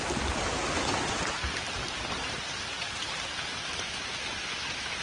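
Steady rain falling on dense jungle foliage, with scattered single drops. A faint high thin tone joins about one and a half seconds in.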